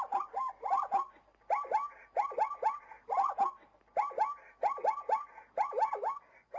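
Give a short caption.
Plains zebra barking.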